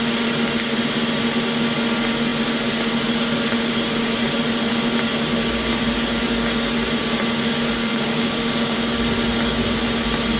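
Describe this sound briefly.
TIG welding arc running steadily on a stainless steel exhaust manifold flange: an even hiss with a low, steady hum underneath.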